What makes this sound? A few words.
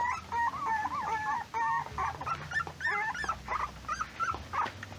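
puppy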